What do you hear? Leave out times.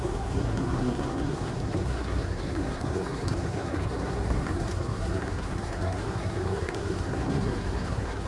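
Shallow seawater trickling and lapping over the rocks of a tide pool, a steady wash of water.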